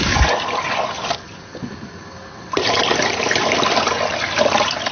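Water poured from a jug into a stainless steel pot of soaked chickpeas, a faint splashing pour in two stretches with about a second of near silence between them.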